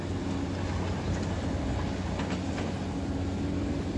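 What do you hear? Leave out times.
Heavy crawler dozer's diesel engine running steadily.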